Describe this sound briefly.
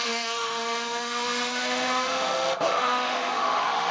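Hillclimb race cars driven hard one after another, engines revving high and falling back in pitch again and again at each gear change as they pass.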